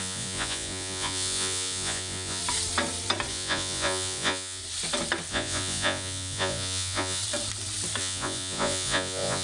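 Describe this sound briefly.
Onion and green capsicum sizzling in hot oil in a non-stick frying pan while a wooden spatula stirs and scrapes them.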